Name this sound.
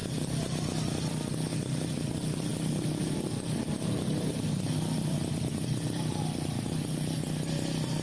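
brush cutter engine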